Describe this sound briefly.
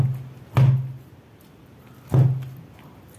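Slotted metal spatula cutting through a baked casserole and knocking against the bottom of a metal baking tray.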